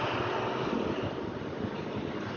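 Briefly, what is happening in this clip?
Street traffic at close range: a truck and a school bus driving past, their engines giving a low hum under tyre and road noise.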